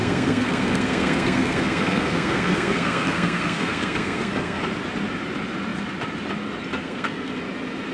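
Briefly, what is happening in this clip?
A diesel-hauled train passes.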